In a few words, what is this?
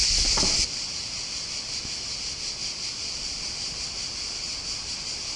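insects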